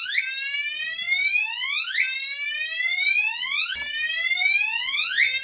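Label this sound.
fire alarm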